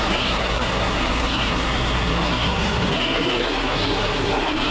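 Jeep Cherokee Trailhawk engine running steadily as the SUV crawls slowly over a dirt trail. Its low hum changes abruptly about three seconds in.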